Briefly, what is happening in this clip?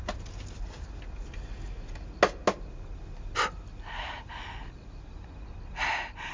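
A few small clicks and knocks as a small wooden box is handled.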